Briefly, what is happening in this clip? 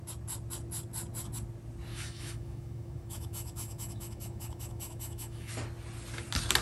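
Pencil drawing on paper.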